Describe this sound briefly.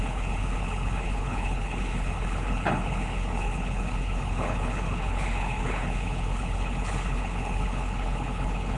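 Hyundai wheel excavator's diesel engine idling steadily.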